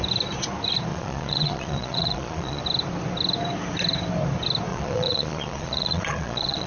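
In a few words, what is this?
cricket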